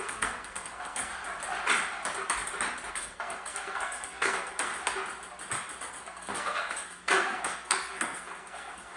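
Table tennis practice: a celluloid/plastic ping-pong ball clicking off the paddle and bouncing on the table, many sharp ticks at an irregular pace.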